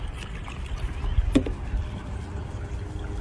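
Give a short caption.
Swimming-pool water lapping and trickling as a large dog stands and moves in the water, over a low steady rumble.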